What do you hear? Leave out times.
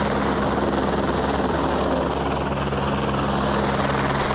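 Airbus H125 helicopter hovering with a powerline pole slung beneath it on a long line: main rotor and single turboshaft engine running loud and steady.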